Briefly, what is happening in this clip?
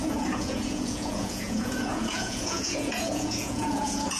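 Metal spoons and forks clinking and scraping against china plates and bowls during a meal, in scattered irregular taps, over a low steady hum.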